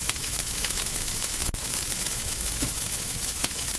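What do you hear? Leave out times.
Marinated chicken pieces sizzling steadily in hot peanut oil in a steel wok.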